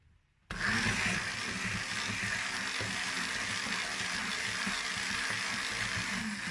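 An immersion blender is switched on about half a second in and runs steadily, blending a thin white sauce in a metal saucepan. A short knock comes just before it, near the start.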